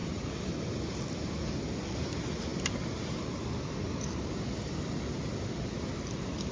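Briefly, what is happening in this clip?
Steady rumbling wind noise buffeting the microphone, with a few faint ticks.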